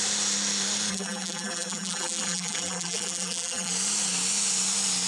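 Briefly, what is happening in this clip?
Turbocharged diesel engine of a John Deere Limited Pro Stock pulling tractor running flat out under heavy load as it drags the sled. There is a high whine above the engine's drone.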